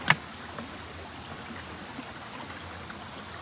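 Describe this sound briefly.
Wood being worked by hand: a stretch of fast, even hand-saw strokes.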